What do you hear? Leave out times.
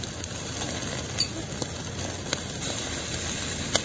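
Rat meat sizzling on a wire grill over a charcoal fire: a steady hiss with a few sharp crackling pops from the embers.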